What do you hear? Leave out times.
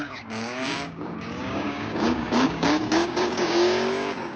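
A car doing donuts.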